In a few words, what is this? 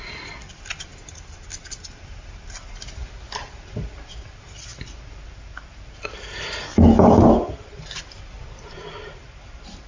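hand tool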